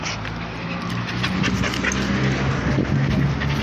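A dog panting close by after running, with short irregular breaths and a sharper sound about three seconds in, over a steady low hum.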